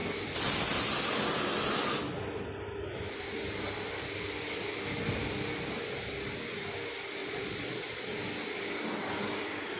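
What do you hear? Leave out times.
Pressure-washer gun spraying water onto a car's alloy wheel, rinsing the rim cleaner off.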